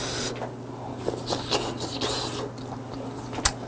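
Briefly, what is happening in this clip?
A person chewing a mouthful of food close to a clip-on microphone.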